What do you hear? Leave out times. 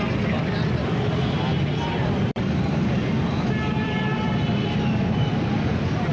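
Busy street traffic of motorcycles and auto-rickshaws running steadily.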